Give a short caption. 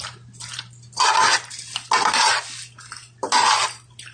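Spoon stirring ziti pasta and steak pieces in a pan, scraping and clinking against the pan in about five separate strokes.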